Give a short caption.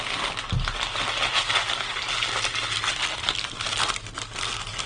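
A paper napkin being crumpled and handled in the hands, a continuous dense crinkling crackle that runs on without a break.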